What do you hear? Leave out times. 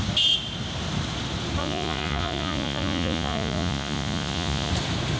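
Motorcycle riding through city traffic: steady engine and road noise with wind buffeting the microphone.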